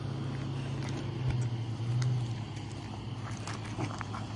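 A steady low hum, with a few light crunches on gravel near the end as the puppy moves about.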